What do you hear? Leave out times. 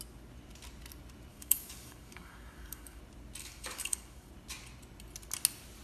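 Small metal clicks and taps at irregular intervals as tweezers and a wire threader work against the looper parts of a Juki MO-6700DA serger during threading, over a low steady hum.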